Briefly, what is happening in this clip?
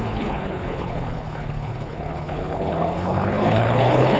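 Motorcycle engine heard onboard at track speed, its revs climbing hard on the straights and dropping away as the throttle shuts for the corners, over steady wind rush.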